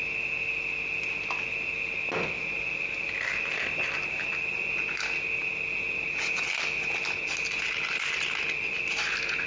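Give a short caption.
Hands handling a breadboard circuit and small speaker on a wooden desk: scattered light clicks and knocks.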